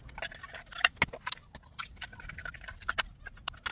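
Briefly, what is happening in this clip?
Metal spoon clinking and scraping against opened tins of wet cat food and plastic plates as the food is scooped out and portioned: a rapid, irregular run of clicks and taps.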